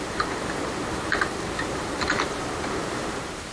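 A few scattered computer keyboard keystrokes, in two short clusters about a second and a half and two seconds in, over a steady low room noise.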